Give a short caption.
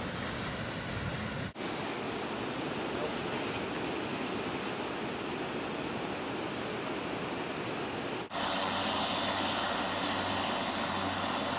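Steady rush of muddy floodwater, broken by two short edits.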